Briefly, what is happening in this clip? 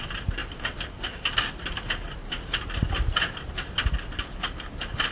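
Wooden handlooms clattering as they are worked, a fast, continuous rattle of wooden clacks and knocks from the beaters, shuttles and treadles.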